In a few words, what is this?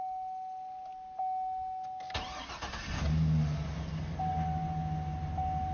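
truck engine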